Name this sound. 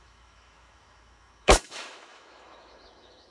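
pistol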